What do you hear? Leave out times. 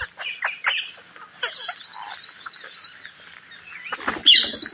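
A flock of rose-ringed parakeets squawking and chattering.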